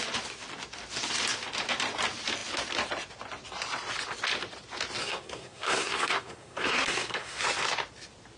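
A sheet of newsprint rustling and crinkling in several short bursts as it is handled and laid flat onto the water of a marbling tray, skimming the leftover paint off the surface.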